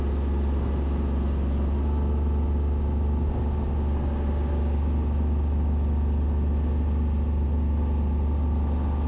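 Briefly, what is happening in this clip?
Skid-steer loader's engine running steadily under load.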